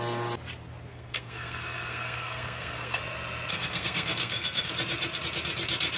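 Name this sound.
wood lathe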